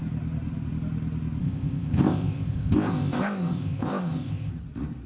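Kawasaki Z900's inline-four, decatted and fitted with an SC-Project slip-on exhaust, idling steadily and then revved in several quick throttle blips from about two seconds in, each rising and falling in pitch.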